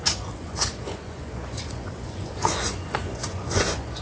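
Close-up eating sounds: fingers squishing and mixing rice on a steel plate, and the mouth chewing, with a few short wet smacks, most of them in the second half.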